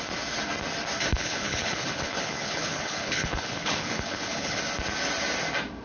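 Self-shielded flux-core wire welding (1.0 mm E71T-GS wire on a Redbo MIG-120): the arc crackles and sizzles steadily with a few sharp pops, then cuts off suddenly near the end.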